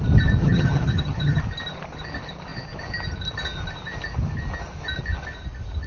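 Small bells tinkling irregularly, over low, uneven thumping rumbles that are loudest about half a second in.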